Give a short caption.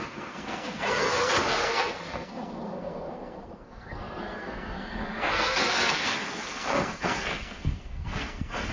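Battery-electric Traxxas Maxx RC monster truck making repeated high-speed passes through slush and a large puddle. Each pass brings a surge of motor whine and the hiss and splash of water spray, several times over with quieter gaps between.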